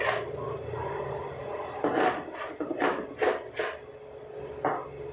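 A hand scraping leftover corn dough from the inside of a mixing bowl: about six short scraping strokes, most of them close together in the middle. Then a single sharp knock, the loudest sound, about four and a half seconds in.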